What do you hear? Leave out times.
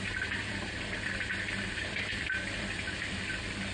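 Electric motor of a mechanical stirrer running with a steady hum as its paddle churns the lumpy sweet mixture in an iron pan, with irregular clicks and crackles from the lumps being turned over.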